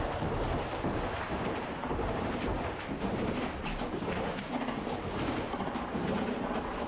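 Loud, continuous rumbling noise on a soldier's helmet camera during combat, with a few sharp cracks scattered through it.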